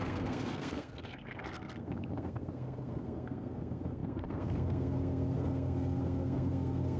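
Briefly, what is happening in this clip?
Motorboat engine running steadily as the boat moves across the lake.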